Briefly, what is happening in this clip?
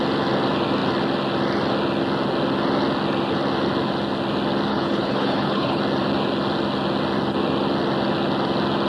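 Spitfire's V12 piston aero-engine and propeller in steady cruise, a constant even drone heard from inside the cockpit.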